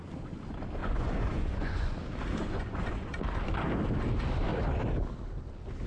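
Wind buffeting the microphone of a skier moving downhill, with skis hissing and scraping over packed snow. It swells louder from about a second in as the turns pick up speed.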